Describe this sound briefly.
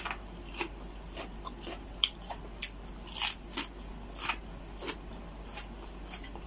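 Close-up eating sounds: chewing and wet mouth noises from a person eating soft brown crab roe, with many small scattered clicks and crackles.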